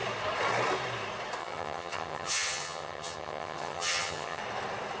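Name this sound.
truck engine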